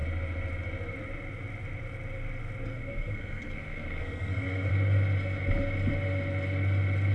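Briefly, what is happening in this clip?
Volvo L70 wheel loader's diesel engine heard from inside the cab, its speed rising and falling as it pushes a blade of wet snow.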